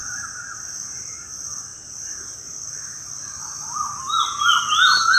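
Nature ambience: a steady high insect drone with birds calling. From about three and a half seconds in, a quick run of repeated bird chirps, about three a second, grows louder.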